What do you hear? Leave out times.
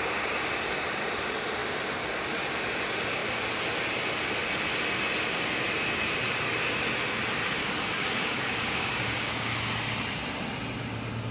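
Boeing 777X's GE9X turbofan engines running at taxi power as the jet rolls past.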